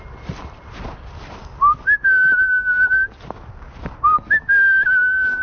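A person whistling two short phrases, each a quick low note sliding up into a higher note held for about a second. Footsteps on frosty grass keep time underneath.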